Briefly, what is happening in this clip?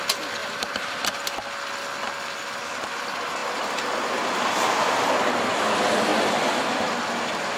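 Steady noise of running water with a faint steady hum and a few light plastic knocks.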